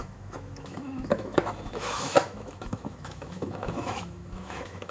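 A cardboard shipping box being opened by hand: its flaps and the packed cards inside tap, click and rub, with a longer scraping rustle about two seconds in.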